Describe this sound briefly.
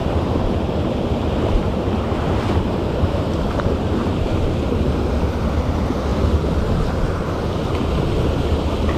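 Steady rush of white water in a mountain stream pouring over rocks near a waterfall, a continuous roar with no breaks.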